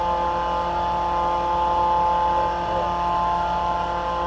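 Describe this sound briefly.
A steady mechanical hum made of several unchanging tones, like a machine running without a change in speed.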